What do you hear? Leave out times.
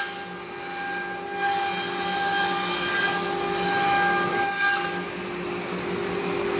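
Thermwood 3-axis CNC router's spindle running with a steady whine as its router bit cuts grooves in a wood sheet.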